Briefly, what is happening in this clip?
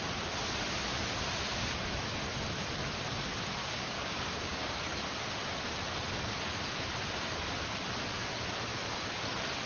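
Steady rain falling in a thunderstorm.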